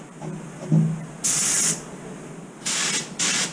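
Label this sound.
spray gun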